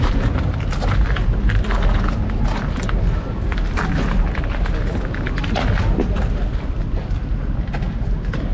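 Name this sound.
footsteps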